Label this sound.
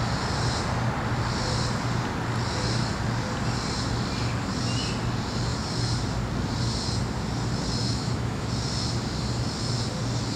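insect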